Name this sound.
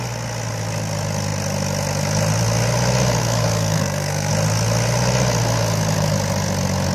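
diesel engine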